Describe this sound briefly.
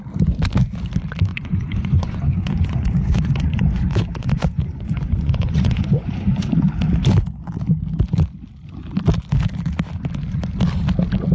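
Muffled underwater sound picked up by a submerged camera: a steady low rumble of moving water with frequent small clicks and knocks.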